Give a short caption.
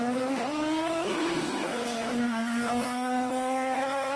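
Two Mk2 VW Golf engines idling at the drag-race start line.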